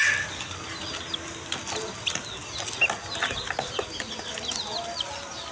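Newly hatched ducklings peeping: many short, high, falling peeps throughout, with one louder call just after the start. A few sharp taps come near the middle.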